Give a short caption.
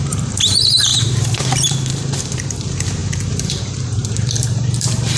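Gray langurs feeding: scattered small clicks and crunches.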